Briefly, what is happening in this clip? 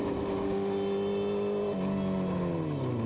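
Kawasaki ZX-10R inline-four sport bike engine pulling hard through the gears, heard from on the bike. The engine note dips sharply at each gear change and holds steady between shifts.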